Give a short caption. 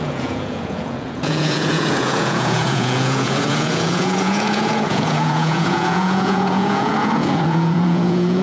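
Drag cars' engines accelerating hard down the strip, the pitch climbing and dropping back with each gear change.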